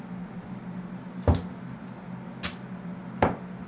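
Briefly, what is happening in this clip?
Casino chips clicking and clacking as losing bets are picked up off a craps layout after a seven-out: a string of sharp, irregular clicks, over a steady low hum.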